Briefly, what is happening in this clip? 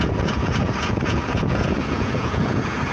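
Diesel engine of a Doosan DX140 excavator running loudly and steadily while blowing heavy white exhaust smoke, a fault the owner puts down to the fuel injectors.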